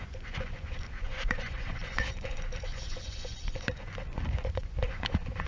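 Scattered light clicks and handling taps from a Nasci 1000 spinning reel being worked by hand, with one sharp click about two seconds in.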